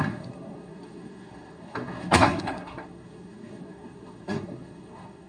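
Heavy metal clanks and knocks from a Jerr-Dan rollback's bed frame and hydraulic bed ram being levered by hand with a bar. The loudest clank, about two seconds in, rings briefly, with smaller knocks before and after it.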